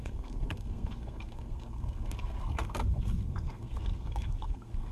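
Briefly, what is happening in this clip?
Kayak on open lake water: water lapping and small splashes and knocks from the paddle and hull.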